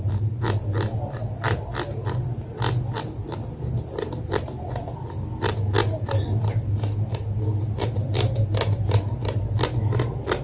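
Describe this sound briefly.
Thumb raked across the teeth of a plastic comb close to the microphone.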